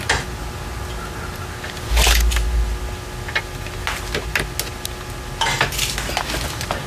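Hands fitting a bumper mounting bracket and plastic push pins into the plastic front bodywork of a side-by-side: scattered light clicks, taps and scrapes, with a dull bump about two seconds in and a further cluster of clicks around six seconds.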